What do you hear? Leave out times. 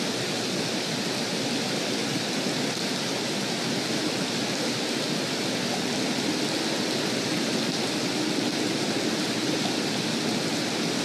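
Steady rain falling on a lake's surface and the grass around it, with a few brief louder taps scattered through.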